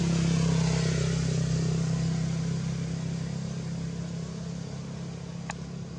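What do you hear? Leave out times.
A motor vehicle's engine passing by.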